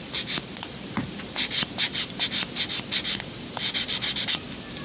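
Sanding stick rubbed in short back-and-forth strokes over a plastic model part, a faint scratchy rasp about three strokes a second, as dried glue on a filled seam is sanded flush.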